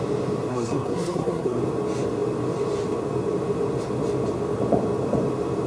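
Dry-erase marker scratching and squeaking on a whiteboard in a few short strokes, over a steady background hum.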